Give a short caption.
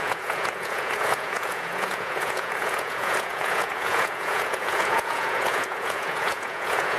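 A large concert audience applauding steadily: many hands clapping at once in a dense, unbroken patter.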